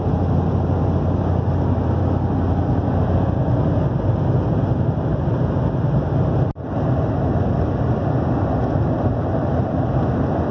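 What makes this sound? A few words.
vehicle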